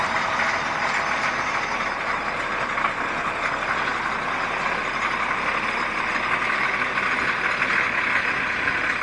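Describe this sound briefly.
Caterpillar 14G motor grader working close by: its diesel engine running under load while the moldboard and tyres grind through crushed gravel.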